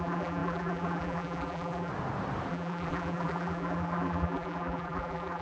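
Steady outdoor ambience: an even rush of noise with a faint low hum underneath, and no distinct events.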